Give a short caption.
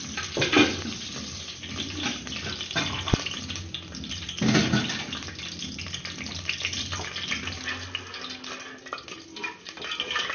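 A steady rushing hiss, as of a gas stove burner's flame under a steel pot of heating cooking oil.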